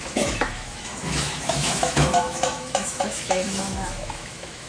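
Metal ladle scraping and clinking against a stainless steel mixing bowl as kutsinta batter is scooped out and poured into small cups, with a string of sharp clicks and scrapes.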